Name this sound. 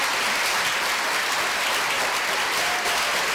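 audience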